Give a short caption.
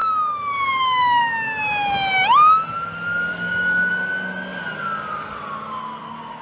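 Fire apparatus sirens wailing, several overlapping and faint.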